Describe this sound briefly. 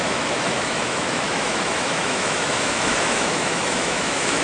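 Steady rush of breaking waves and churning sea water. It grows a little louder.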